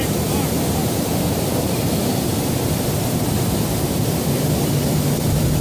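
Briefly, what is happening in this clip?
Steady low outdoor rumble of wind on the microphone, with a faint steady hum of distant traffic underneath.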